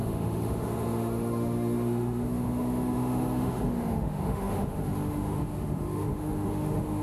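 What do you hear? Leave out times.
Motorcycle engine running under way with steady wind and road rush.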